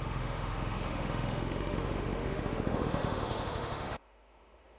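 1967 Ski-Doo Olympique's two-stroke engine running and revving up as the snowmobile pulls away. The sound cuts off suddenly about four seconds in, leaving only a faint hum.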